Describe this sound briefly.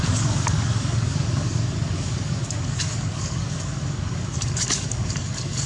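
Dry leaf litter crackling and snapping under macaques moving about, with scattered sharp clicks.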